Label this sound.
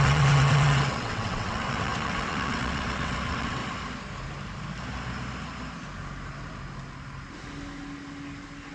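engine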